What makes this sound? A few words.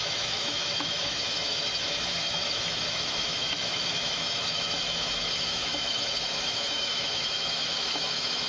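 milling machine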